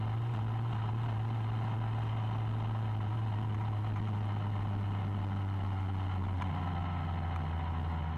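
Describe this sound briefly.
Suzuki Bandit 1200 inline-four engine running under way on a ridden motorcycle.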